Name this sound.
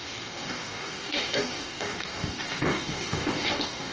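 dough handling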